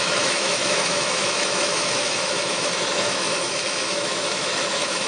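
Flux-core wire welding arc from a Hynade MIG 140D hissing steadily as a bead is run on 14 gauge steel at 90 amps, a setting that is too hot and burns through the metal.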